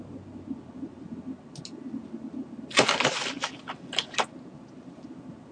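Clicking at a computer desk: a quick rattling run of clicks about three seconds in, then a few single clicks, over a low steady hum.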